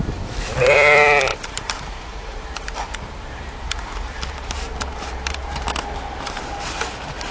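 A sheep bleats once, about half a second in: a single wavering bleat about half a second long. Light rustles and clicks follow, as the sheep move about in the straw.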